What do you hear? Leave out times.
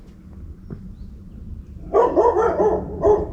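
An animal calling in two short runs of quick repeated calls.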